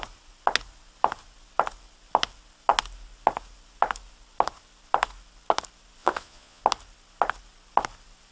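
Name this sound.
footsteps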